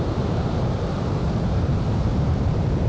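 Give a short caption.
Wind buffeting the microphone of a camera on a moving bicycle: a loud, steady rumbling noise that holds even throughout.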